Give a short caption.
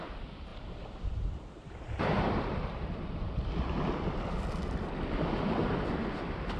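Sea surf breaking and washing up the shore in slow swells, with wind rumbling on the microphone.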